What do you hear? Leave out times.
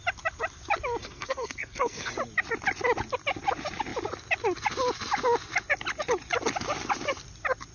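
Grey francolins (grey partridges) giving a rapid, irregular run of short calls, note after note with no pause.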